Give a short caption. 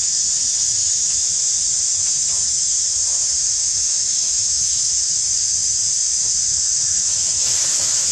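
Steady high-pitched drone of an insect chorus, unbroken and even throughout.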